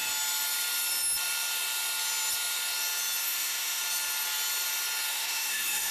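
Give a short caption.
Table-mounted router running steadily with a high whine.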